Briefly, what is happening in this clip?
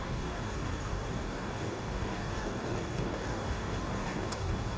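Off-road car driving over a rough track, heard from inside the cabin: a steady rumble of engine and tyres with scattered knocks and rattles.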